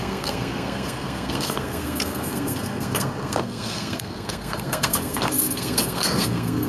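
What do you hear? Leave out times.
Keys jangling and metal clicking as the lock of a sheet-metal door is worked and the door is pulled open.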